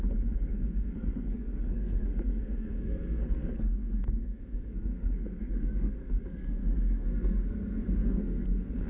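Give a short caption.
Mountain bike rolling along a dirt trail, heard from a handlebar-mounted camera: a steady low rumble from the knobby tyres on the dirt and the bike's vibration, with a few sharp clicks and rattles from bumps.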